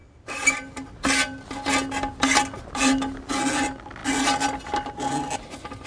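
Electrical wire sliding through a hollow aluminum lamppost, a run of short scraping rubs against the metal tube.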